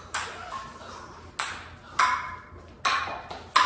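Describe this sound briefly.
A ping-pong ball being hit back and forth with paddles and bouncing.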